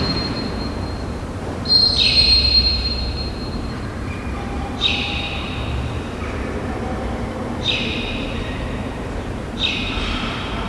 gym hall of a former school. only a bird and a motion sensor beep can be heard.
Tallinn, Estonia, 9 July 2011, 15:00